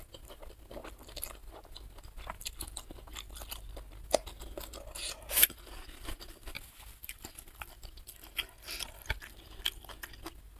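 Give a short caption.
Close-miked eating: wet chewing and biting of instant noodles and squid.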